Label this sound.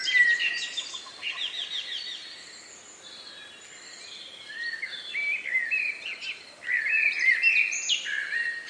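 bird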